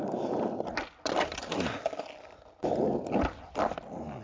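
Skateboard wheels rolling on rough asphalt, broken by sharp clacks of the board striking the ground; the loudest clack comes right at the start, with a low thump about three seconds in.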